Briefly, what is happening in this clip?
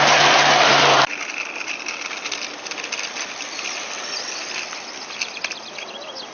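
Loud street noise heard from a moving bicycle.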